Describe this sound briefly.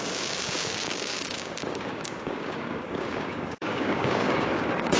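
Fireworks going off.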